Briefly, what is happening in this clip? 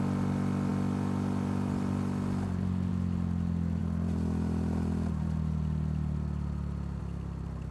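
Benelli TNT 125's single-cylinder four-stroke engine running through its stock exhaust while riding. The pitch climbs in each gear and drops sharply at each of several gear changes.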